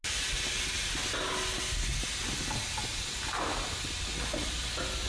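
Steady hiss-like background noise of a car repair shop, with a few faint, brief sounds over it.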